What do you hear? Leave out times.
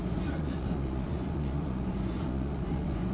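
A steady low hum, with a few faint, brief mouth sounds of a woman eating cup noodles off a fork.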